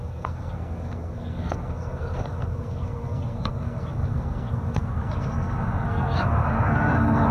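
Handling noise from wet work-gloved hands: a few sharp clicks spaced a second or so apart over faint rustling, with a low rumble that grows louder over the last couple of seconds.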